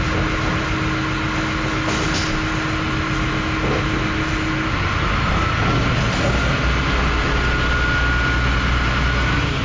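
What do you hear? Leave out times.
Interior running noise of an RA2 diesel railbus under way: a steady diesel drone mixed with wheel and rail noise.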